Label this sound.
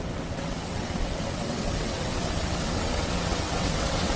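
fountain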